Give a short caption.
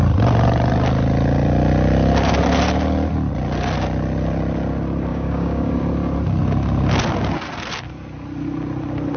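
Kawasaki Vulcan 1600 Mean Streak V-twin engine running under way.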